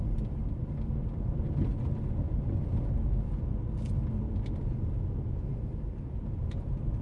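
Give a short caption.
Car cabin noise while driving: a steady low rumble of engine and tyres on the road.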